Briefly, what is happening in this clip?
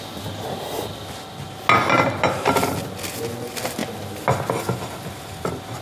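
Kitchen utensils and dishes clinking and knocking on a counter: a series of sharp clatters.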